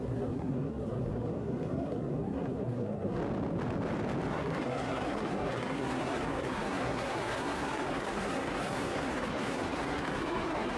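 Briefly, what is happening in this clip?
Powerboat with a 460 cubic-inch Ford big-block V8 running at speed over chop: heavy wind rush on the onboard microphone and rushing water, the engine note mostly buried underneath.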